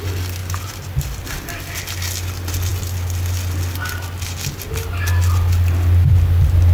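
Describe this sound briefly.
Tissue paper being scrunched up by hand, giving soft, scattered crinkles and rustles.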